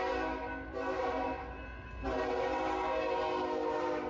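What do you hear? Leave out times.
A BNSF diesel locomotive's air horn sounds the grade-crossing signal (long, long, short, long) over the crossing bells.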